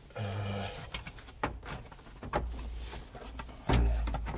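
Plastic dash trim on a Jeep Wrangler being worked loose by hand: scattered clicks and knocks. A brief low hum comes about half a second in, and a low rumble runs from about two and a half seconds on, loudest near the end.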